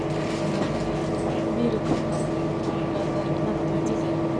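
A city bus's engine and road noise heard from inside the moving bus: a steady drone with a constant hum over rumble.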